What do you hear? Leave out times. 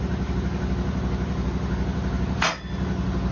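Band sawmill's engine running steadily.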